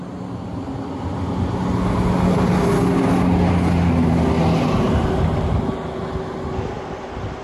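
Class 170 Turbostar diesel multiple unit passing close by: its diesel engine hum and wheel-on-rail noise build to a peak about two and a half to three and a half seconds in, then fade as it runs away.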